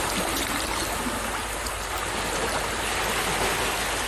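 Ocean surf ambience: a steady wash of waves with no other sound, easing slightly lower in level.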